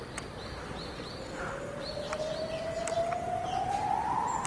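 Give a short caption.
A siren wailing.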